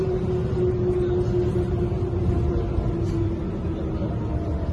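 Mercedes-Benz O405N2 city bus with a ZF Ecomat automatic gearbox, heard from inside while under way: a deep engine and road rumble with a whine that slowly falls in pitch as the bus eases off.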